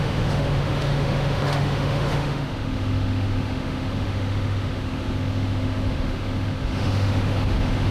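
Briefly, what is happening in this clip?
Forklift engine running steadily while it lowers a suspended diesel engine.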